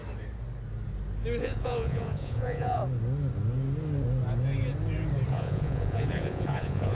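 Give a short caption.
Supercharged mini jet boat engine running hard through river rapids, its pitch rising and falling with the throttle, over rushing water and spray.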